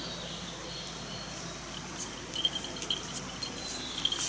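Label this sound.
bell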